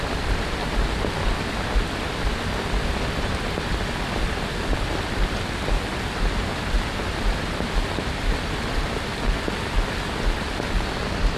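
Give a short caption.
Heavy tropical monsoon rain falling steadily and hissing on the ground.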